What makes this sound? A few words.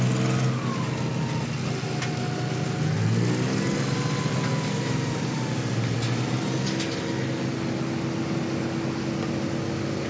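boat engine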